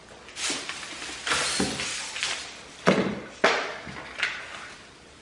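Grocery packets being handled: crinkling plastic packaging in several short bursts, with a couple of sharper knocks a little after the middle.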